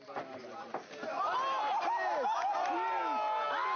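A few sharp thuds in the first second as a wrestler is struck and taken down on the backyard ring's mat. They are followed by a small crowd of onlookers shouting and calling out, some voices held long.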